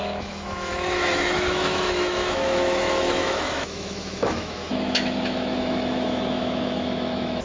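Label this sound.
skid steer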